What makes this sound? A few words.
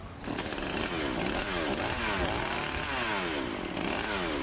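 chainsaw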